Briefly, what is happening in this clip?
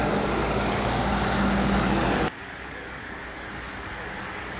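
Trolleybuses and road traffic passing close on a city street.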